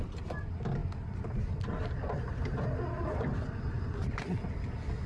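A heavy vehicle's engine running with a low, steady rumble, with scattered knocks and clicks close by.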